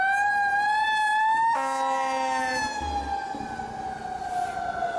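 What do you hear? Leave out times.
Emergency vehicle siren wailing, rising and falling slowly.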